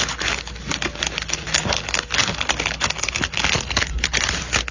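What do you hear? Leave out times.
Paper cards and stickers handled on a wooden desk, with scattered light taps, clicks and rustles.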